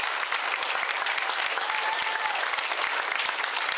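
Crowd applauding, a steady dense clapping of many hands.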